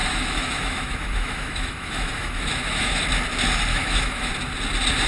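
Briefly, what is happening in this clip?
Wind and road noise rushing over a motorcycle-mounted camera's microphone while riding on wet tarmac.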